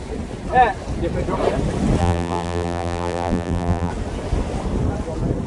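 Wind buffeting the microphone over sea water washing against the rocks, with one short loud shout about a second in and voices calling out after it.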